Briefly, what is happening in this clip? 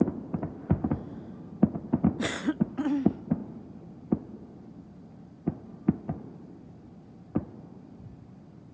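Fireworks finale.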